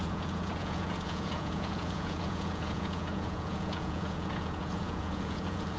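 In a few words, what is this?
tractor engine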